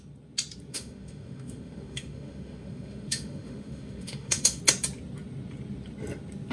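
A person licking and sucking food off his fingers: a series of sharp, wet smacks, with the loudest cluster a little over four seconds in.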